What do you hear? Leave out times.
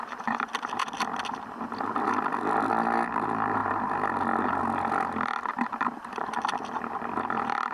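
Muffled underwater noise recorded by an action camera on a fishing line at about 30 m depth.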